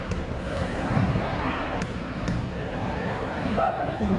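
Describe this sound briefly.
A basketball bouncing on a hardwood gym floor, a handful of sharp, separate bounces, as a player dribbles at the free-throw line. Voices murmur in the hall underneath.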